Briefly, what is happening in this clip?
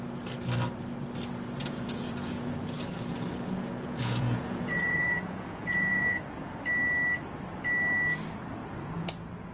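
Microwave oven running with a steady hum while laptop circuit boards and a CPU burn and arc inside, giving scattered sharp crackles and pops.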